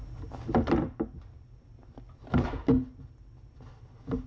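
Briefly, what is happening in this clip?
About six dull thumps and knocks at uneven intervals.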